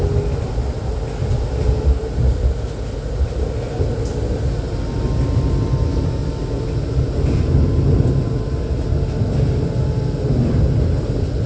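E2-class tram under way, heard from inside the passenger cabin: a steady low rumble of wheels on rail and running gear, with a faint thin whine through the middle.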